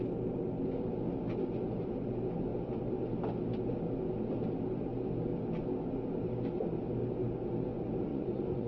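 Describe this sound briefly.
Steady low room hum, with a few faint taps and clicks from kittens playing among their toys and a plastic top hat.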